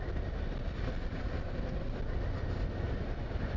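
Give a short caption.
Kawasaki Versys 650 parallel-twin engine running steadily under way, heard from the rider's microphone amid heavy wind rush.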